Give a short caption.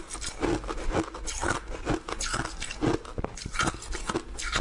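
Freezer frost ice being bitten and chewed: a loud, dense, continuous run of crisp crunches.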